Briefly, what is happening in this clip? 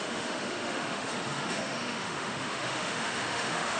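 Steady background din of a busy street market.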